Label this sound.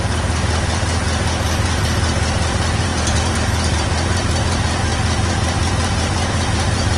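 engine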